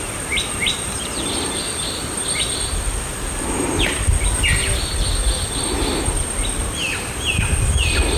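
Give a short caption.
Birds calling outdoors.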